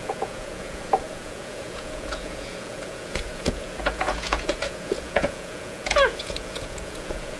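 Cardboard shipping box handled on a desk: scattered knocks, taps and rustles, most of them in the middle of the stretch, over a faint steady hum.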